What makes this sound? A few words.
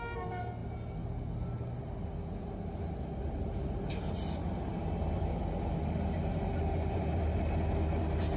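train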